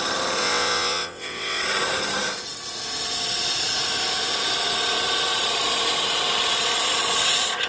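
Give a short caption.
Lathe turning tools cutting into a spinning wooden bat blank.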